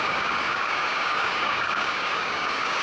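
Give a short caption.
Steady wash of the sea against a rocky shore, heard as an even hiss, with a few faint clicks.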